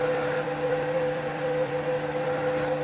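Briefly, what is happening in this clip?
Steady machine hum made of several fixed tones, with a few faint ticks and clicks over it.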